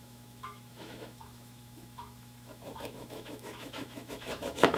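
Kitchen knife slicing a tomato on a cutting board: a few faint strokes at first, then quicker, louder scraping cuts from about three seconds in, loudest near the end. A steady low hum runs underneath.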